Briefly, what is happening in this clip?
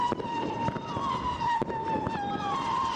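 Many fireworks going off together: continual crackling and bangs.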